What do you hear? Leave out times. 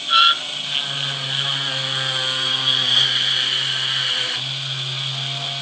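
Drilling machine running with a steady whine as its bit cuts into a metal plate.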